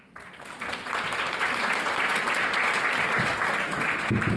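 Audience applauding, fading in just after the start, with a single low thump near the end.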